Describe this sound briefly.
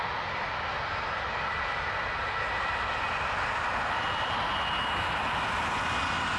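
The four CFM56 turbofan engines of a Douglas DC-8-72 running steadily as the jet taxis and turns on the runway.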